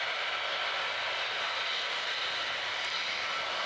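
Airbus A321neo's jet engines running with a steady hiss as the airliner moves along the runway.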